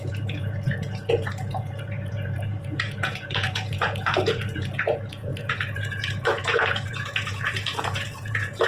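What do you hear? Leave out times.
Liquid sloshing and splashing inside a plastic hair-dye applicator bottle as it is shaken by hand in irregular bursts, mixing the colour with the developer. A steady low hum runs underneath.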